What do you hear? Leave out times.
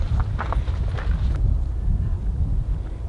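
Footsteps on a snow-dusted trail of frozen leaves and rocks, a steady run of short scuffs and crunches.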